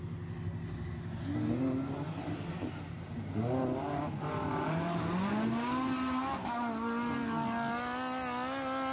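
Off-road 4x4 engine working hard up a muddy, rocky bank. It runs low at first, revs up about three seconds in, holds high with a wavering pitch under load, then drops away near the end.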